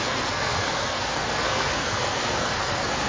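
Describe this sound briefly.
Steady rush of engine, propeller and airflow noise inside the cabin of a Zenair CH-300 light aircraft with a Lycoming O-320 four-cylinder engine and two-blade metal propeller, on final approach.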